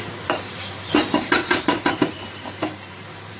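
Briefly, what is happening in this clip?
Hands working a chicken piece in corn flour in a glass bowl.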